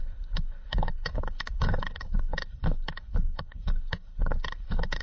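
Quick footsteps on a concrete floor, about two to three a second, with carried gear clattering at each step.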